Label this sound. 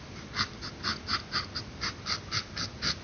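marker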